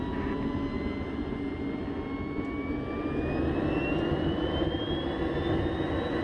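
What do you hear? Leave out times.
Small turbojet engine of a Möwe-style jet glider starting.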